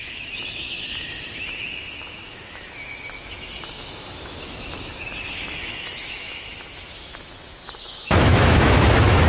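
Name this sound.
static noise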